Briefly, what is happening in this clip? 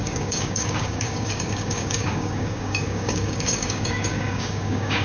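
Small metal clicks and clinks as an aluminium flange plate and its screws are handled and fitted onto a tripod mount.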